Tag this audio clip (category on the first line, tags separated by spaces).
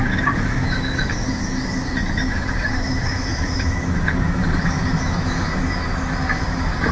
Soundscapes > Nature
raspberry-pi artistic-intervention field-recording weather-data phenological-recording data-to-sound alice-holt-forest nature modified-soundscape sound-installation Dendrophone natural-soundscape soundscape